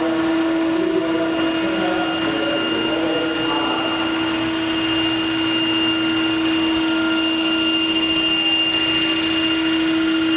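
Large scale RC model helicopter running up and lifting into a hover: a steady drive whine and rotor hum, with a higher steady whine joining about two and a half seconds in.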